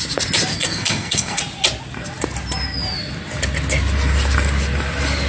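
Scattered light clicks and taps of puppies being handled on concrete, with a short high chirp about halfway in. A low steady rumble then sets in and carries to the end.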